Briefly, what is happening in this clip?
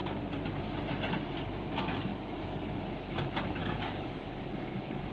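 Caterpillar 312 hydraulic excavator digging: its diesel engine runs steadily under load.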